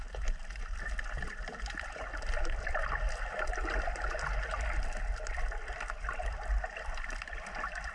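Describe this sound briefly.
Water gurgling and sloshing around a snorkeling camera, with a steady low rumble and many small scattered clicks.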